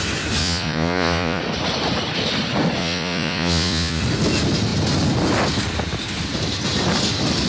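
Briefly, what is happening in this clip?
Double-stack intermodal freight train passing close by: the well cars' steel wheels running and clacking on the rails in a steady, loud rumble, with wind buffeting the microphone.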